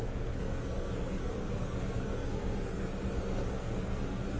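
Hino heavy truck's diesel engine idling steadily while stopped, heard from inside the cab as a constant low rumble.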